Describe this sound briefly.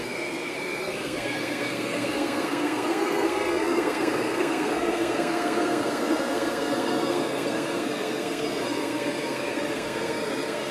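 Kirby G5 upright vacuum running with its carpet shampoo system fitted and the self-propelled drive engaged: a steady motor drone that swells and eases slowly in loudness.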